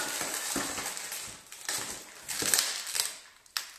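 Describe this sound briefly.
Plastic packaging bag crinkling and cardboard box rustling as a bag of metal mounting brackets is lifted out of a box, with scattered clicks.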